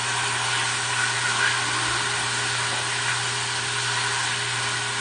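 Marinated beef sizzling steadily in a hot, dry pan while a spatula stirs and turns it.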